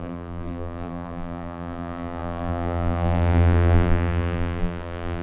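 Road traffic: a vehicle passes close by, its engine and tyre noise swelling to a peak about four seconds in and then fading, over a low steady engine hum.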